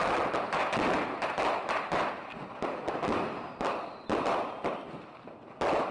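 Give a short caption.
Chinese New Year firecrackers and fireworks, very loud.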